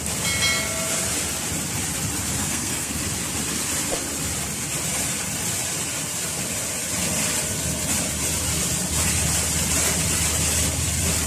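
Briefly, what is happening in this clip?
Steady noise of a car driving in heavy rain, heard from inside the cabin: tyres on the wet road, rain on the car and the engine running all blend into one even noise.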